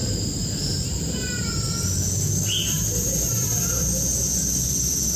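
Insect chorus: a steady high-pitched shrill that slowly wavers up and down in pitch, over a low rumble.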